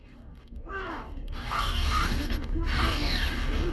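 A spinning reel being cranked quickly, its gears whirring as line is wound in. The sound starts faint and grows louder over the first second or two, then holds steady.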